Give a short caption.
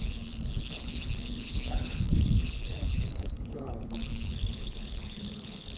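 Fishing reel being wound in, its gears clicking, with a low steady hum underneath at times.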